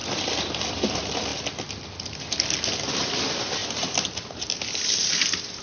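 Light splashing and dripping of water in a paddling pool as a small paper-skinned model coracle is unloaded and lifted out, with a short rush of water running off it about five seconds in.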